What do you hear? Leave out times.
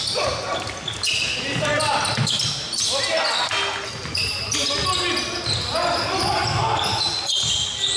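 Live basketball play on a hardwood court: the ball bouncing, with many quick knocks and short high squeaks from play, under players' shouts and calls.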